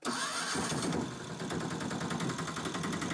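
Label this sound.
vehicle engine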